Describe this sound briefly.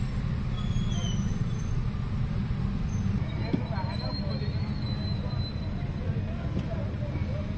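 Steady low rumble of a car driving, engine and road noise heard from inside the cabin.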